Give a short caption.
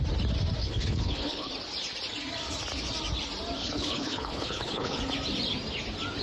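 Birds chirping and pigeons cooing in the quiet open air.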